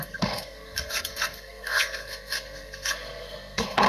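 A bell pepper being handled and cleaned of its core and seeds: scattered scraping and rubbing, with a sharp knock about four seconds in.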